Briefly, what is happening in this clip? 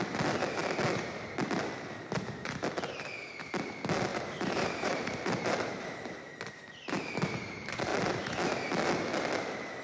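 Mascletà by Pirotecnia Caballer: a dense, unbroken barrage of firecrackers (masclets) going off in rapid succession, with whistling fireworks giving falling whistles over and over.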